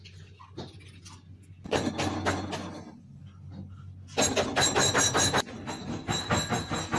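Rapid knocking and clinking of a wooden-handled tool striking a bowl, in quick repeated strokes starting about one and a half seconds in. The loudest run, about halfway through, has a ringing clink, then it carries on more softly.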